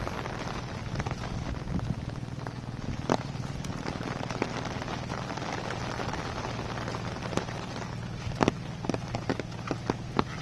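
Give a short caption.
Steady monsoon rain falling, with many sharp, irregular raindrop taps close by and a steady low rumble underneath.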